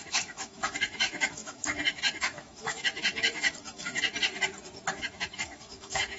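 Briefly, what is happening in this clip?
Bulldog puppy panting faintly in short, quick breaths.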